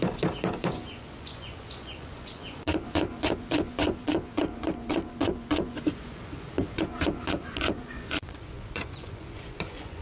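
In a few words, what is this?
knife chopping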